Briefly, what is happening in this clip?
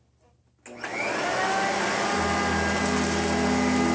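A few soft knocks.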